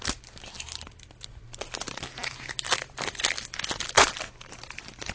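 Foil wrapper of a Magic: The Gathering set booster pack crinkling and tearing as it is opened, a run of crackles with the loudest about four seconds in.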